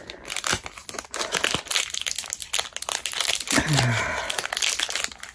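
Foil wrapper of a Pokémon card booster pack crinkling and rustling in the hands, with irregular crackles throughout. A brief low murmur of voice comes about three and a half seconds in.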